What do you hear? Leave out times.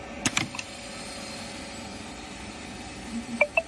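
High-frequency soldering machine cycling on a USB Type-C cable connector.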